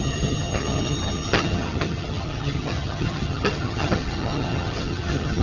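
Passenger train rolling along the track: a steady low rumble with irregular sharp clicks of the wheels over the rails, and a thin high wheel squeal that stops about one and a half seconds in.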